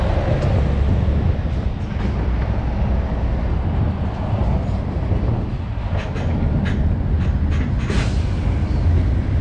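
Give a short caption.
Scania S650's V8 diesel lorry on the move, a steady low engine and road rumble picked up by a microphone outside on the trailer side.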